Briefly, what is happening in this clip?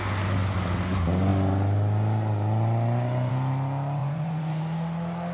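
Classic rally car engine accelerating hard, its pitch climbing steadily through a gear.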